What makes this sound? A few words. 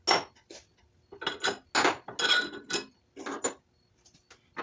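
engine block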